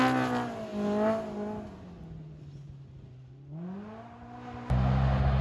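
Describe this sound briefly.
Off-road race vehicles passing at speed on a dirt track, their engines revving up and down as the throttle changes. The first pass fades away.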